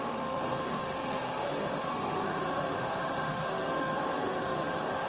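Metal lathe running steadily with a steady whine, its cutting tool deburring the inner edge of the spinning workpiece's bore.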